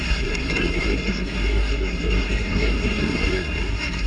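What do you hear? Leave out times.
Raspy GM Quad 4 inline-four race engine heard from inside the cabin, running hard at racing speed, its pitch repeatedly rising under acceleration and dropping as the throttle is lifted.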